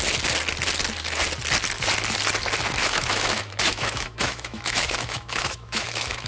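Clear plastic piping bag being handled and opened, crinkling with irregular crackles over a low steady hum.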